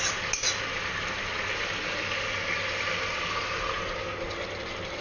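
Spiced cauliflower masala sizzling with a steady hiss in a hot pressure cooker as a little water is poured in from a bowl, with a couple of light clinks at the start.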